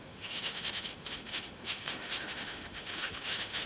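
An oversized paintbrush scrubbing acrylic paint onto thick painting paper in uneven back-and-forth strokes: a faint scratchy rubbing that starts about half a second in.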